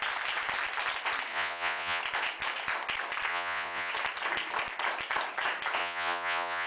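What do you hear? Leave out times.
Audience applauding.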